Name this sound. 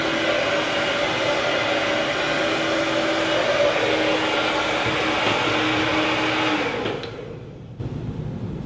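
hair dryer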